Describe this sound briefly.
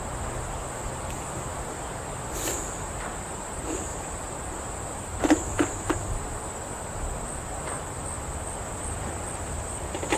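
Steady high-pitched drone of insects. A few short knocks of things being set down on a wooden plank come over it.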